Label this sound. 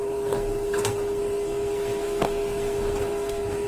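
hum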